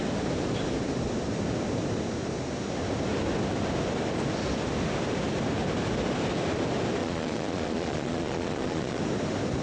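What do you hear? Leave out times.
Baltic Sea surf breaking on a sandy beach.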